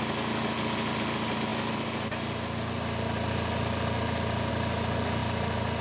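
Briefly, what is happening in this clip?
Engine-driven industrial vacuum unit for oil spill recovery running steadily, with a low engine note under a steady whine.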